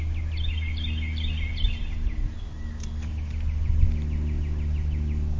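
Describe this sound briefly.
A songbird sings in the background.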